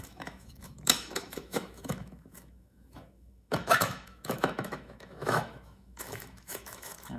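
3D-printed plastic cover pieces knocking and clicking against the plastic base housing of a robot arm as they are picked up and slid back into place. The knocks come irregularly, pause briefly about two and a half seconds in, then return louder from about three and a half seconds in.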